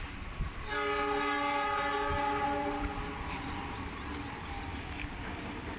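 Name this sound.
train horn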